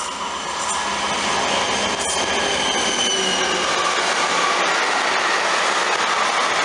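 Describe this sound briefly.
Trains running through stations: steady loud rolling of steel wheels on rail, with faint high wheel-squeal tones.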